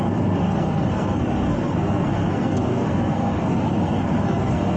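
Steady background hiss and hum with a faint constant tone, unchanging throughout; no distinct sipping or slurping sounds stand out.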